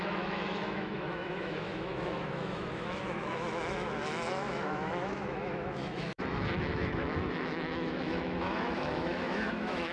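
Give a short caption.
Off-road race buggy engines running hard and revving, their pitch rising and falling as they accelerate and lift.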